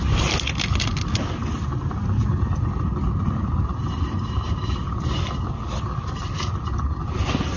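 Clear plastic tea-bag wrapper crinkling as it is torn open, loudest about half a second in, followed by scattered small rustles and clicks as the tea bag is dropped into a steel mug. A steady low rumble runs underneath.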